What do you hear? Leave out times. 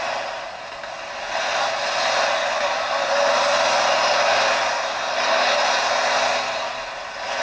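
Pulling tractor's engine running hard under load.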